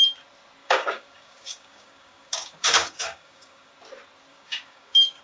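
A handheld barcode scanner gives a short high beep twice, once at the start and again about five seconds in, each signalling a barcode read off a component reel label. Between the beeps, plastic component reels are handled and set down in a few sharp clicks and knocks.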